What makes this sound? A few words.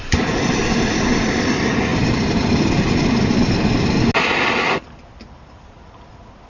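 gas stove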